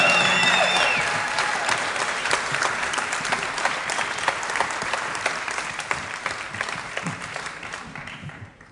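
Theatre audience applauding, the clapping fading away gradually until it is almost gone near the end.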